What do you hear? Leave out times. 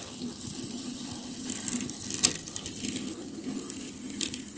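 N-scale Fleischmann model of a BB 63500 diesel locomotive running on its track: a faint steady mechanical rattle of its small electric motor and wheels, with a few sharp clicks scattered through.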